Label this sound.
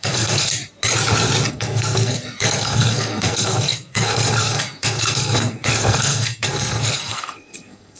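knife sharpening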